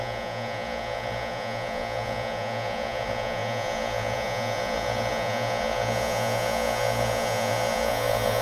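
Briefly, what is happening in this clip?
Onboard air compressor in a vehicle's engine bay running steadily.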